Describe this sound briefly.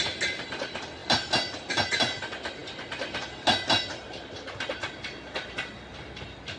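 A ChS4 electric locomotive and its passenger coaches pass close by.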